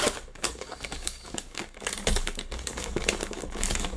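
Gift-wrapping paper around a small box being torn open and crumpled by hand: a fast run of crackles and rips, loudest at the start and again near the end.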